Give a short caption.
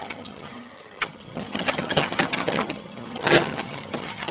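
Scrap car bodies being torn apart by loader-mounted engine-puller forks: repeated metal crunching, snapping and screeching as the engines are wrenched out, with the loader's engine running low underneath.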